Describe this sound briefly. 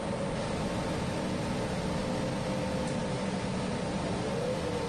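Inside a 2018 Gillig CNG bus with a Cummins Westport L9N engine and an Allison B400R automatic transmission, driving: steady engine and road noise, with whining tones that glide up and down as it runs.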